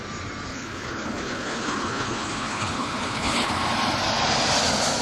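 Engines of an Airbus A330 twin-jet airliner coming in to land, a steady roar that grows louder over several seconds as the aircraft nears.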